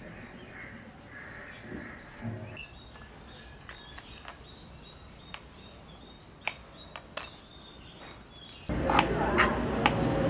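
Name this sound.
knife chopping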